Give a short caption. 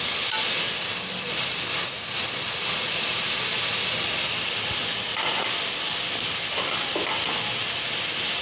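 Chicken and vegetables sizzling steadily as they stir-fry in a nonstick wok. A few short scrapes and knocks of the slotted spatula against the pan come through.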